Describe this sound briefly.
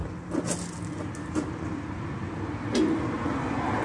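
Scattered sharp clanks and knocks, about eight of them, as cargo straps and their hooks are pulled off a flatbed trailer's load.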